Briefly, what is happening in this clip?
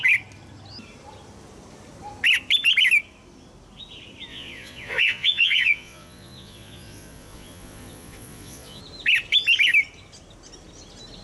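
Red-whiskered bulbul singing.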